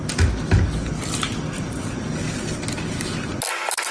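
Pieces of wet, marinated chicken laid by hand one at a time onto a parchment-lined metal baking tray: faint soft squishy pats, with a few sharper taps near the end that are the loudest sounds.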